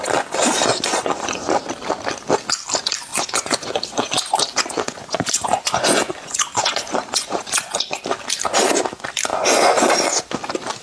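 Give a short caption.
Close-miked eating of raw marinated prawns: shells crackling as they are peeled and bitten, with wet crunching and chewing. It comes in a steady run of small crackles, with louder, fuller bites a few times.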